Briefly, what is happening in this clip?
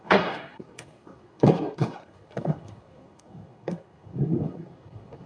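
Scattered clicks, taps and rustles of gloved hands bending and routing a stiff insulated cable into the terminal block of a single-phase energy meter mounted on a wooden board, in irregular bursts with short quiet gaps between.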